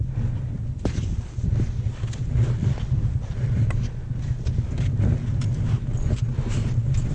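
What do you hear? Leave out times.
Skis scraping and chattering through soft, chopped-up snow while skiing moguls, with frequent short knocks from ski and pole impacts. A steady low wind rumble on the microphone lies under it.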